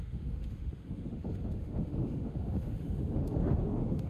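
Wind buffeting a phone microphone: an irregular low rumble, loudest shortly before the end.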